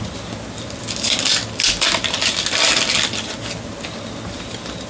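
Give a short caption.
Foil wrappers of Donruss Optic baseball card packs being torn open and crinkled by hand, one pack after another.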